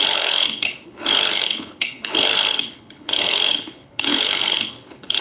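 Toy hammer drill making its drilling sound in short bursts, about one a second, each cut off within a second.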